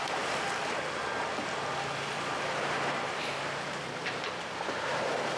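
Choppy harbour water washing and wind, with the low steady hum of a passing Wightlink car ferry's engines under it and a few short clicks.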